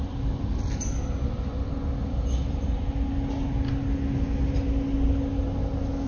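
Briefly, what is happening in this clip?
Low rumble of street traffic, with a heavy vehicle's engine giving a steady drone and a few light clicks.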